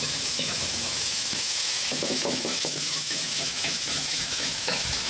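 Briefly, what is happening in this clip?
Food sizzling loudly as it is stir-fried in a hot wok, with a metal ladle scraping and knocking against the pan again and again.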